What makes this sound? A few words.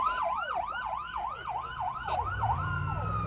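fire engine siren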